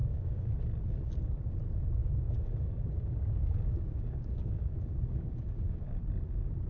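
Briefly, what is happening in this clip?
Wind rumbling on the microphone aboard a small boat drifting at sea.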